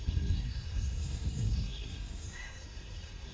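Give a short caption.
Birds chirping over a steady low rumble of outdoor noise.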